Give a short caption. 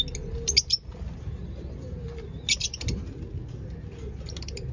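Birds chirping faintly, over a steady low rumble.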